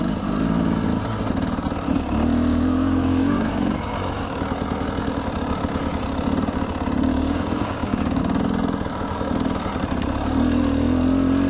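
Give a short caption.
Motorcycle engine running under changing throttle, its revs rising and falling.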